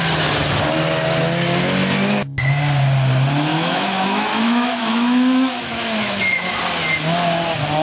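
Citroën C2 rally car's engine revving hard, its pitch climbing and dropping again and again through the gear changes, with two abrupt breaks in the sound.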